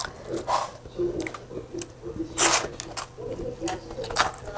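Close eating sounds of a mouthful of fried glass noodles and fish eaten by hand: chewing, lip smacks and wet squishy clicks, picked up by a clip-on microphone on the eater's chest. A short louder hiss comes just past halfway.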